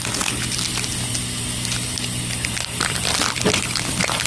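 Foil wrapper of a Topps Fire trading-card pack being torn open and crinkled by hand: irregular crackles and rips that grow busier about three seconds in.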